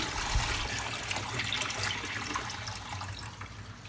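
Salt-water brine draining from a tilted plastic jar into a stainless steel sink, the pour thinning to a trickle and fading away.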